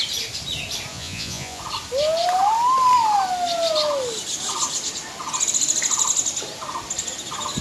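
Birds chirping and chattering in a high register. About two seconds in, a loud, clear whistle rises and then falls over about two seconds, and a short lower note repeats about twice a second through the rest.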